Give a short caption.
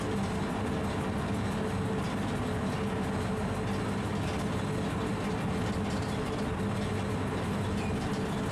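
A train running, heard from inside the locomotive's driver's cab: a steady mechanical hum with a few faint clicks from the wheels on the rails.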